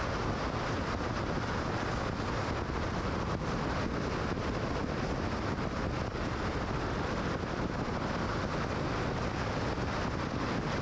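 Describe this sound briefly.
Steady road noise of a car cruising on the freeway: an even rush of tyres and wind that holds the same level throughout.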